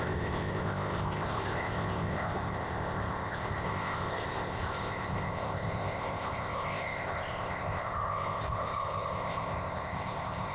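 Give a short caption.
Caterpillar D8 bulldozer's diesel engine running steadily as it works rubble, with a high whine and a back-up alarm beeping at an even pace.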